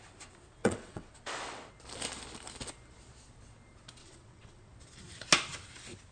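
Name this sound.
tissue paper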